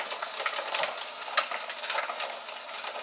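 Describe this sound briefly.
Small plastic pieces of a Flush board game rattling and clicking in its plastic tray, a dense, uneven clatter of light clicks.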